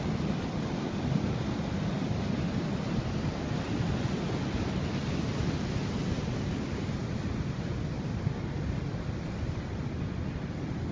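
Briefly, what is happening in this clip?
Brown floodwater pouring over a river weir and churning in the white water below it: a steady rush.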